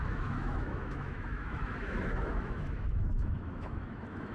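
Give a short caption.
Road traffic: cars passing, the noise swelling and fading several times.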